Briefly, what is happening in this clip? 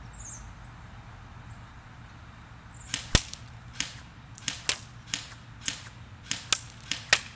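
CYMA CM041 electric airsoft MP5 firing at a paper target, with the BBs smacking into it: about two dozen single semi-auto shots at an uneven pace, a pause.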